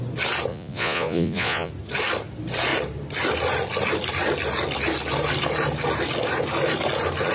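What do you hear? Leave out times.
Goat being hand-milked into a metal bowl.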